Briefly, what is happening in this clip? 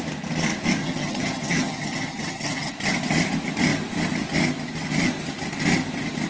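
1970 Chevrolet Corvette's 454 big-block V8 running at idle with an uneven pulse while the car creeps backward out of the garage.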